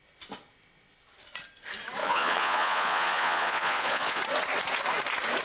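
A short clink of glasses, then about two seconds in a studio audience breaks into loud laughter and clapping that carries on steadily.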